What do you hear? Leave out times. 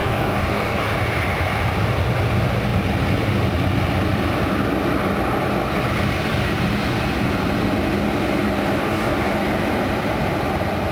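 Four-engine Ilyushin Il-76 jet transport's turbofans at takeoff power during its takeoff roll.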